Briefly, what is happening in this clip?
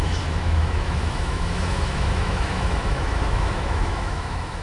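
Low steady traffic rumble.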